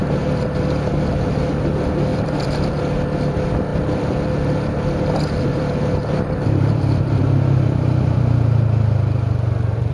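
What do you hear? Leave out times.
Motorcycle engine running at a steady cruising speed, with wind and road noise.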